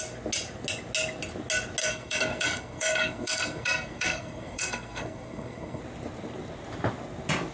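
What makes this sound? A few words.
spoon on bowl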